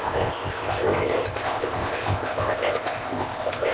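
Hand-cranked geared stirrer on a copper rakija still (kazan) turning the mash inside, giving a continuous mechanical rattle and grinding.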